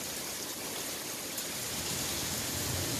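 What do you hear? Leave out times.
Heavy rain pouring down in a steady downpour during a thunderstorm.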